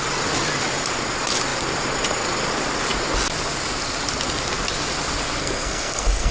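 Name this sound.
wood fire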